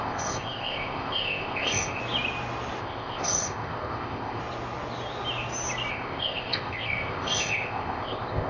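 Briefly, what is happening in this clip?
Mockingbird singing a string of short, varied chirping phrases.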